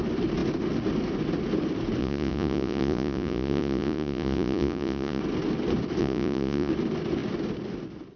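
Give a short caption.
Heavy rain drumming steadily on a pickup truck's roof and windshield, heard from inside the cab during a thunderstorm.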